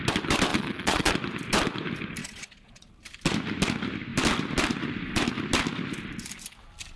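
A line of shotguns, pump-action among them, firing rapidly together: dozens of overlapping blasts in two long strings, with a short lull about three seconds in.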